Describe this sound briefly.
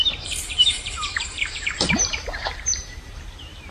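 Birds singing: many short chirps and whistles over a steady low background rumble, with four sharp clicks or knocks spread through it.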